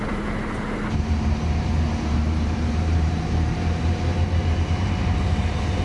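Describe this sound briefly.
Fire engines' diesel engines running steadily to drive their water pumps: a low engine drone under a broad rushing hiss.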